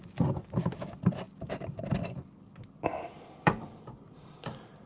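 Light, scattered clicks and knocks from a glass mason jar and its metal screw lid being handled and opened, with one sharper click a little past the middle.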